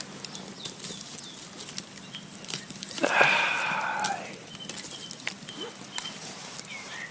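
Wood campfire crackling, with frequent sharp pops and snaps. About three and a half seconds in, a louder harsh animal call lasting about a second, falling in pitch.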